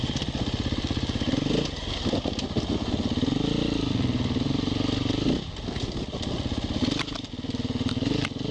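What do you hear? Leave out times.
Off-road motorcycle engine running under load, its pitch rising and falling as the throttle is worked, with scattered knocks and rattles as the bike goes over rough ground.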